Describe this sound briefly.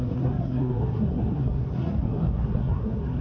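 Cabin noise of a moving intercity bus at highway speed: a steady low engine and road rumble.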